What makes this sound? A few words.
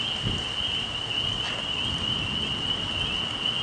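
rain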